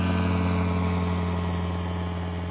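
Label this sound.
microlight aircraft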